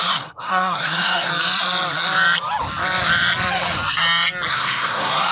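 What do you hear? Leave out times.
A flock of white domestic geese honking loudly, many calls overlapping in a continuous chorus.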